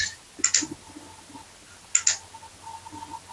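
Computer mouse clicking faintly, two quick double clicks about half a second in and about two seconds in, with near silence between.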